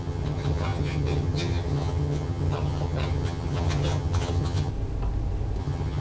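Irregular light clicks and taps over a steady low room hum.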